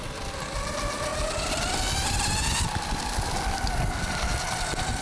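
Onsra Black Carve 2 electric skateboard's motors, driven by a Focbox Tenka VESC-based controller, whining and rising in pitch over the first three seconds as the board accelerates, then holding steady, over a steady rushing noise.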